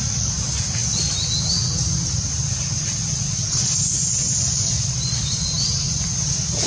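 Outdoor ambience: a steady high buzz of insects over a constant low rumble, the buzz swelling about three and a half seconds in. One sharp click comes near the end.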